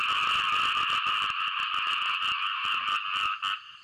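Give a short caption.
Khiat i-mo frogs (เขียดอีโม่) giving mating calls after rain: a loud, continuous, rapidly pulsing chorus in two high pitch bands.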